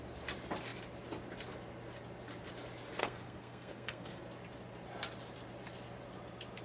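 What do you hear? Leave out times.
Irregular clicks, ticks and rattles of a steel tape measure being pulled out and held along a PVC pipe, over a faint steady hum.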